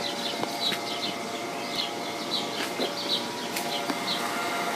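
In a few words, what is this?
pool pump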